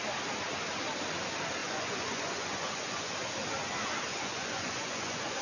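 Steady rushing of a waterfall and its cascading stream.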